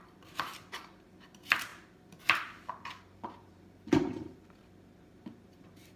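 Knife cutting carrots on a plastic cutting board: a series of separate sharp knocks. About four seconds in comes a duller thud as carrot pieces drop into the stainless-steel inner pot.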